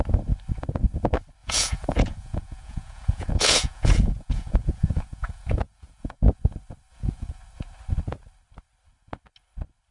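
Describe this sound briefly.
Scattered light clicks and knocks.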